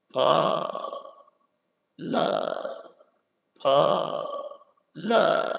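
A man's voice sounding out a breathy, drawn-out phonics sound four times, about every second and a half, each one fading away, with pauses between for listeners to repeat: the teacher is modelling the sound of the letter P.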